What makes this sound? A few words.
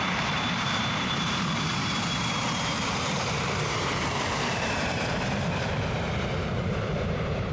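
jet airliner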